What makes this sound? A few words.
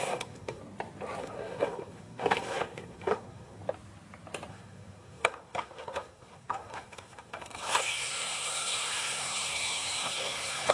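marble run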